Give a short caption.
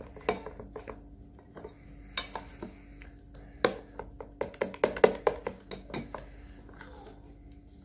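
Metal spoon stirring thin, dosa-consistency pancake batter in a glass bowl, with irregular scraping and clinking against the glass.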